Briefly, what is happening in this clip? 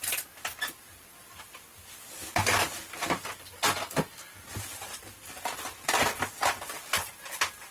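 Plastic cassette tape cases clacking against each other and the shelf as they are handled, stacked and slid into place, in irregular clusters of clicks and knocks.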